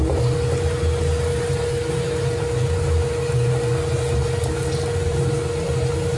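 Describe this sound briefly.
Thick tamarind chutney boiling and bubbling in a pot on a gas burner as a silicone spatula stirs it, over a steady hum.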